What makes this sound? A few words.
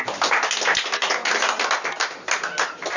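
clapping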